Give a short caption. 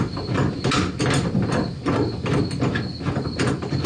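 Irregular clicks and knocks of hand-tool work on a car's door-pillar trim, over a faint steady high whine.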